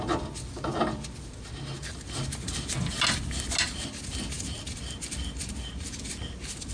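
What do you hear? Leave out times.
A threaded steel gas pipe with doped threads being turned by hand into a fitting.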